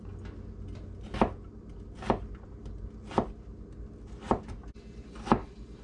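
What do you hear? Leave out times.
Chef's knife chopping an onion on a plastic cutting board.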